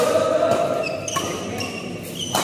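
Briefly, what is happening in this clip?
Badminton rackets striking a shuttlecock in a fast doubles rally: sharp cracks at irregular intervals, echoing in a large hall, with shouting voices at times.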